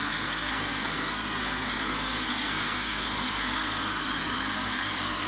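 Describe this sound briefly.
Vibratory bowl feeder running: a steady loud buzz with the rattle of small stamped metal parts shaking around the bowl and along the feed track.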